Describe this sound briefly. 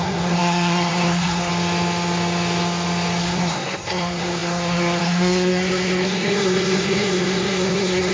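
Belt-drive IH RF-45 CNC milling machine face milling a thick plate with a 5/8-inch two-flute carbide end mill at about 6,000 rpm and close to 100 inches per minute feed.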